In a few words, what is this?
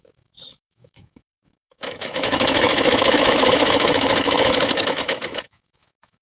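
sewing machine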